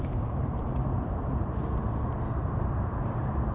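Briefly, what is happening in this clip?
Steady low rumble of distant motor traffic.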